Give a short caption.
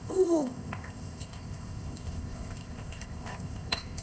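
Metal spoons clinking and scraping against ceramic bowls, a handful of separate sharp taps, over a steady low background hum.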